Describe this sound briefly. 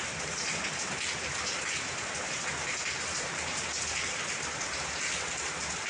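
Steady rain falling on leaves: an even hiss with many close, irregular drop taps.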